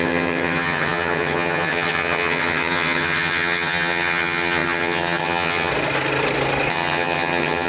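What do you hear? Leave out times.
An Ernst Plank 'Vulkan' live-steam toy locomotive from about 1890, with a single oscillating cylinder geared to the rear axle, running steadily round a tinplate track. It makes a continuous hissing clatter of steam, gears and wheels that swells and eases slowly.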